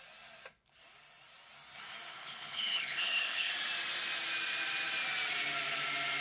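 WORKPRO 12V cordless drill driving a screw into wood. The motor runs briefly, stops for a moment, then starts again and builds to a steady whine that slowly drops in pitch, cutting off suddenly near the end.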